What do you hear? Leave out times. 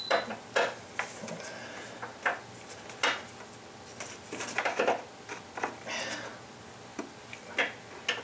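Hand tools clinking and knocking against metal parts in a car's engine bay: a dozen or so separate sharp clicks at irregular spacing, with no steady running machine.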